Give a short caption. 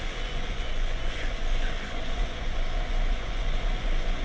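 Heavy lorry's diesel engine idling steadily, with a few sharp clicks over the hum.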